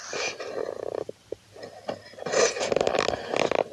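Handling noise from a camera being turned and repositioned: rubbing and scraping at first, then a quick run of clicks and knocks, loudest near the end.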